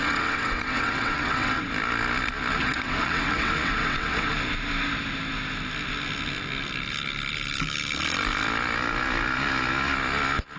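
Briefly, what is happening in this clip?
Motocross bike engine at race pace, heard from on board, its revs rising and falling repeatedly as the rider works the throttle and changes gear.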